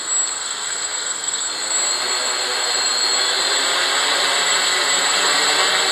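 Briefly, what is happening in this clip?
Quadcopter's brushless motors spinning its propellers at low throttle on the ground, a steady hum with a high whine.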